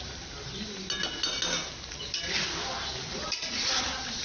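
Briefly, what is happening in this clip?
Marinated chicken sizzling in ghee and yogurt masala in a metal kadhai as it is sautéed, stirred with a metal spatula that scrapes the pan.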